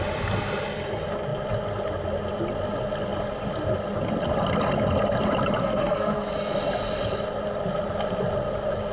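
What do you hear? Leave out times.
Scuba diver breathing through a regulator underwater.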